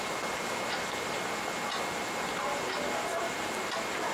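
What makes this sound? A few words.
clock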